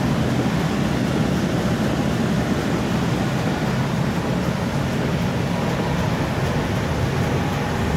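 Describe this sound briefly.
Autobond Multi 76 sheet laminating line running at production speed, with its sheet feeder, thermal laminating rollers and flying-knife cross cutter making a steady, even machine noise.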